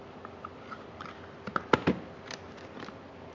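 Light rustling and small clicks of a paper filter and plastic coffee gear being handled and fitted together, with two sharper clicks about halfway through.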